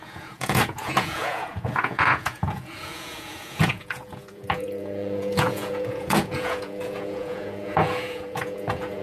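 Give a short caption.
Scattered sharp knocks of a cleaver and pieces of rabbit meat hitting a plastic chopping board while a rabbit carcass is jointed.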